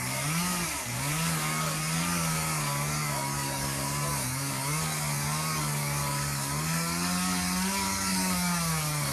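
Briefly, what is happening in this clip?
Chainsaw running at high revs throughout, its engine note sagging and recovering in pitch several times as it works.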